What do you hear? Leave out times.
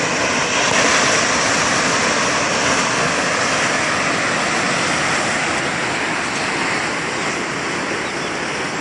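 Steady wash of sea surf mixed with wind on the microphone.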